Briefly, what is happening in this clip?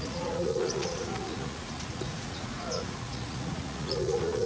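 Birds calling.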